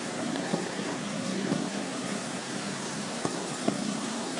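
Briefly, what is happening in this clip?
Steady outdoor hiss with faint distant voices.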